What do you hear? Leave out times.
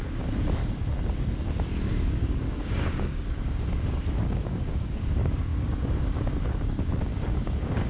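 Wind buffeting the microphone of a moving motorcycle: a steady, heavy low rumble, with the motorcycle's engine running underneath as a faint steady hum.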